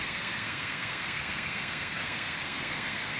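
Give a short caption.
Waterfall cascading over rocky steps: a loud, steady rush of falling water.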